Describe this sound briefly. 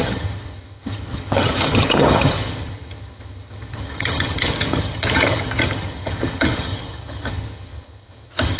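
Stainless-steel sanitary tri-clamp fittings clinking and knocking as a reinforced hose end is fitted onto a pipe joint and the clamp is closed and tightened.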